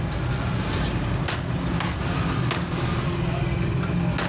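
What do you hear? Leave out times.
Five sharp knocks at uneven intervals, like utensils striking metal or a blade chopping, over a steady low rumble of street noise.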